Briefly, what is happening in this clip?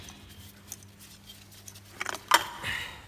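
Sharp metallic clinks and knocks from the Kia Soul 1.6 CRDi's diesel fuel filter canister and its metal housing being handled and pulled apart.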